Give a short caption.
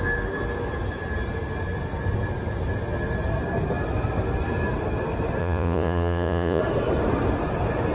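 Washington Metro Red Line train pulling out of the station and accelerating away, its motor whine rising in pitch over a wheel and track rumble.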